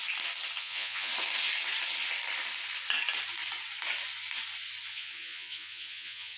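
Whole spice seeds, nigella (kalo jeere) among them, sizzling in hot mustard oil in a small wok. The hiss is strongest about one and a half seconds in and slowly dies down.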